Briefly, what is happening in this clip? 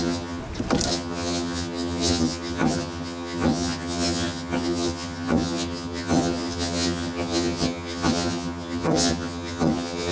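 Tapping a thread by hand on a mini lathe: the chuck is turned slowly by hand while a 6 mm tap with a spring-loaded chamfer tool cuts into a steel bar.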